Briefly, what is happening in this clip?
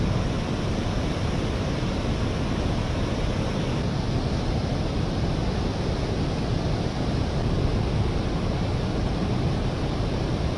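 Steady, even rushing noise with no tones or voices.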